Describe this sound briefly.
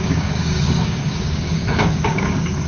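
Tata Hitachi hydraulic excavator's diesel engine running steadily under load while its bucket works broken rock. Irregular sharp clanks and knocks of the bucket and rock sound over the engine.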